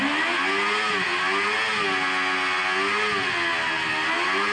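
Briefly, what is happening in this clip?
A 1986 Honda CBR400RR Aero's inline-four engine revving hard in a stationary burnout, the rear tyre spinning on concrete.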